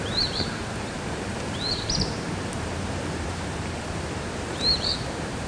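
A small songbird calling: four short, high, quick calls a second and a half to three seconds apart, over a steady outdoor hiss and low hum.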